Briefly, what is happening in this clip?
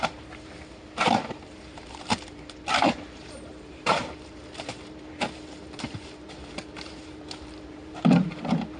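Scattered short knocks and clicks at irregular intervals, a dozen or so, over a faint steady hum.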